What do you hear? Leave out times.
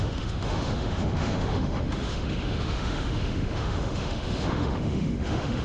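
Wind rushing over the microphone and tyres rolling over dry dirt and loose stones as a downhill mountain bike descends at race speed, with frequent knocks and rattles from the bike over the rough ground.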